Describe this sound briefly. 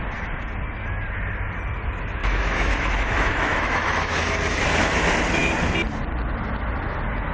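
Steady road traffic noise with a heavy low rumble.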